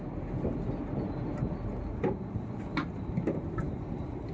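Fishing boat's engine running with a steady low rumble, with a few short knocks about halfway through as net floats and rope are handled and go over the gunwale.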